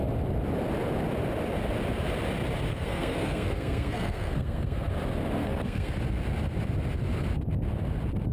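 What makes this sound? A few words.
wind noise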